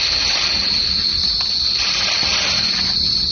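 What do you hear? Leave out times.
Crickets trilling in a steady, high-pitched chorus.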